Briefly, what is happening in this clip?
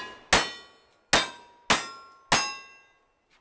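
A fast string of about two dozen black-powder gunshots, each hit on a steel target answered by a short metallic ring. The shots come in quick runs.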